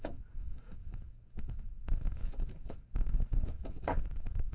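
Handling noise on a phone's microphone: uneven low rumbling and thumps, with a few sharp clicks, the loudest about four seconds in.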